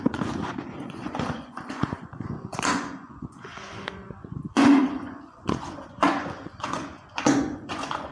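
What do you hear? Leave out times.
Bare hand stirring a thick slurry of plaster of Paris, water and emulsion paint in a plastic bucket.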